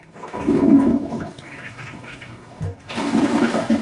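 A household toilet flushing: a loud rush of water starting just after the start, easing off, then surging again about three seconds in.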